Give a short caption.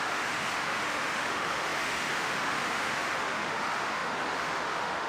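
A loud, steady rush of airflow and electric motor noise picked up by a camera riding on an FPV Raptor RC plane in flight.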